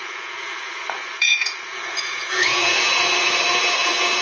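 Stand mixer motor running as it beats chocolate cake batter with the flour just added. Two sharp clicks come about a second in, and about two and a half seconds in the mixer speeds up into a louder, steady whine.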